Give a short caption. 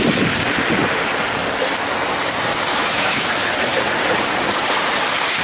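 Flexity Outlook streetcar rolling past and pulling away, mixed with passing road traffic and wind rushing on the microphone. The noise eases off.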